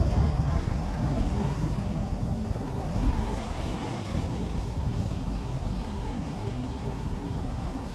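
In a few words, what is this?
hose spray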